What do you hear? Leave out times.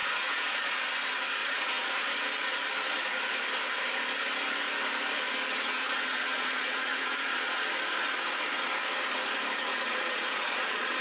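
Simulated warbird piston-engine sound from a Mr RC Sound V4 system in an FMS P-51B electric model, played through the model's small speaker with no deep bass, running steadily.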